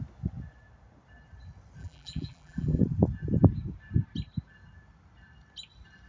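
Birds chirping in the woods, with a few short, sharp downward chirps. Irregular bursts of low rumble come through the middle and are the loudest sound.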